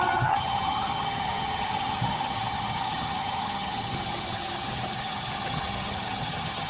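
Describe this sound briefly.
Ortur Laser Master 3 laser engraver running: a steady fan hiss with the stepper motors whining, their pitch rising and falling as the head traces curves. A sharp click.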